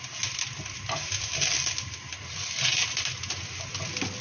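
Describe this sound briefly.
Eggplant pieces sizzling faintly in a non-stick wok. Wooden chopsticks click and tap irregularly against the pan as the pieces are turned over.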